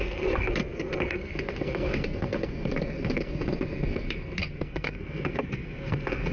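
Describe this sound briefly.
Skateboard wheels rolling over concrete, a steady rumble broken by frequent clacks and knocks.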